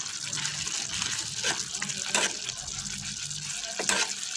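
Afritada stew in tomato sauce bubbling in a pot as it is stirred, with a few sharp clicks of the spoon against the pot.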